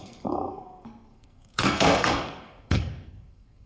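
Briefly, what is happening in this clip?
A plastic toy car launcher snapping as it fires a small toy car, which clatters against a cabinet door and bounces back.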